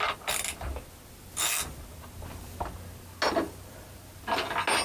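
Four or five short metallic scrapes and rubs, spread over a few seconds, as a chainsaw's chain tension is adjusted and tools are handled at the bench.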